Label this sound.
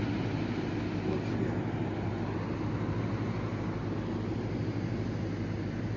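jet airliner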